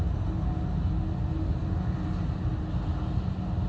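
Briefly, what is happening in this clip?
Boeing 747's four jet engines rumbling as the airliner rolls out on a wet runway after landing.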